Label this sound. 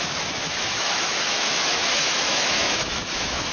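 storm wind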